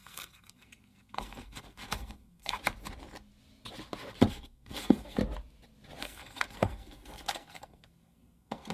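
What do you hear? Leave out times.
Cardboard box and packaging being handled during an unboxing: the box opened, paper and plastic wrapping pulled off and rustled, with short light clicks and knocks as small items are set down on a desk. The handling comes and goes, with quieter gaps in between.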